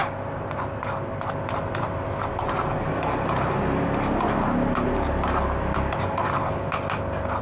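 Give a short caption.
A metal spoon stirring and scraping feed pellets in a plastic bowl: irregular clicks and scrapes in clusters. A steady low hum runs underneath.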